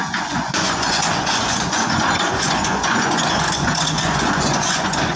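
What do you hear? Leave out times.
Large crawler excavator's diesel engine running as the machine moves on its steel tracks, with a steady run of metallic knocks and clanks over the engine noise.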